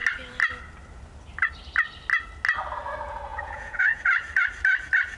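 Wild turkey yelping: three runs of short, sharp yelps at about three a second, the last run the longest with six notes.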